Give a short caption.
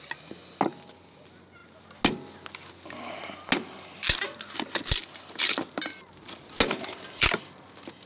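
Small hatchet chopping into a block of wood.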